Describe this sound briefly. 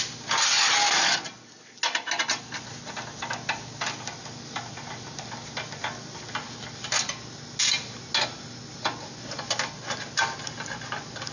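A screwdriver backing screws out of a gas burner manifold, with scattered small metal clicks and taps as screws and parts are handled on a metal workbench.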